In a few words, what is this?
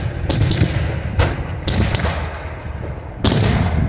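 fireworks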